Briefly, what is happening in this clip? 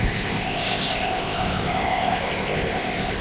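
Go-kart engines running at race pace, a buzzing engine note that rises and falls in pitch as the karts accelerate out of corners and lift for the turns.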